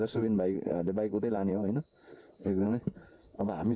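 A man talking, with a steady high-pitched insect drone running under his voice. The drone is plain in a pause in the talk about two seconds in.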